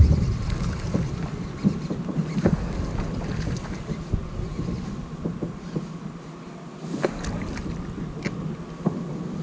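Wind rumbling on the microphone, with scattered light clicks and knocks from a baitcasting reel being cranked in a sit-on-top kayak. The rumble eases for a moment about two thirds of the way through.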